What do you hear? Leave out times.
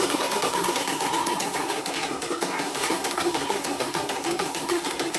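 CNY E900 computerized embroidery machine stitching steadily, its needle going in a rapid, even rhythm.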